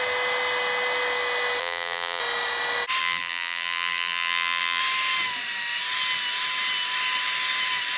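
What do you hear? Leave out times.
Compact router running and cutting into pallet wood, a loud high-pitched motor whine over the hiss of the bit chewing the wood.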